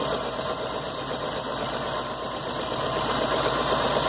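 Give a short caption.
Volkswagen Gol engine idling unevenly, limping, with a steady rapid ticking. The mechanic puts it down to the timing belt having jumped a tooth, leaving the engine out of time and pinging from pre-ignition rather than knocking a rod.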